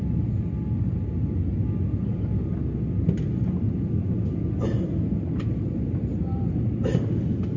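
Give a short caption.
Airliner cabin noise during landing, heard from a window seat: a steady rumble of engines and airflow with a faint whine slowly falling in pitch.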